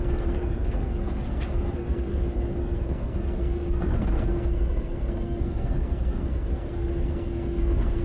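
Cab interior of a Volvo FH truck driving on a wet road: steady low engine drone with tyre and road noise. A thin, constant whine runs through it.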